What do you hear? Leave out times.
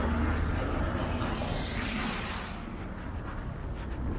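City road traffic.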